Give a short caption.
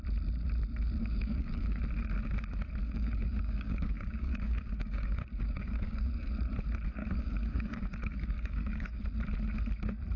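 Wind buffeting a GoPro action camera's microphone on a mountain bike ridden fast down a dirt singletrack: a loud, steady low rumble, with the rattle and clatter of the bike over the rough trail throughout.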